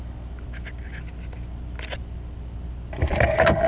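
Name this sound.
speed transducer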